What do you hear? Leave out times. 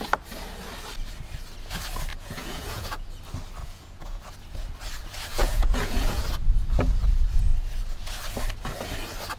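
Long, thin wooden rolling pin rolling and rubbing over a sheet of dough on a floured wooden board, with many light wooden clicks and taps.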